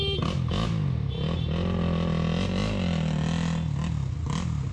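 Dirt bike engines running and being revved, the engine note rising and falling several times in a row.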